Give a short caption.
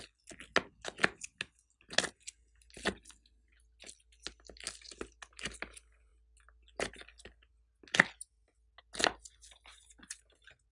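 Sticky slime squished, pressed and peeled out of a silicone mold by hand: irregular wet clicks and pops.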